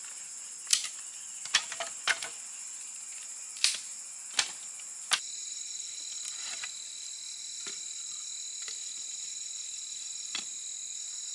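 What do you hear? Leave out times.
Dry bamboo and wood pieces knocking together as they are laid on the ground and pushed into a clay oven's firebox.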